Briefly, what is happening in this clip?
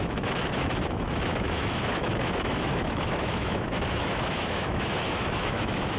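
Wind buffeting the microphone over the rush of choppy water past a small boat underway.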